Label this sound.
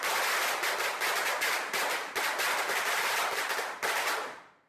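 firecrackers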